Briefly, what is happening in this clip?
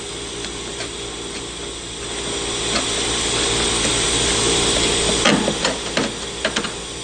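Hand work on small fasteners.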